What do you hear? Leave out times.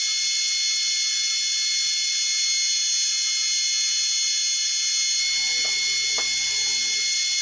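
A steady high-pitched hiss with several constant whining tones, unchanging throughout, with faint voices now and then.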